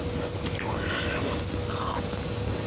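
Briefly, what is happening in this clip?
Close-miked eating sounds: a metal fork clicks several times as it cuts into a soft chocolate cream cake, with chewing and wet mouth sounds in between.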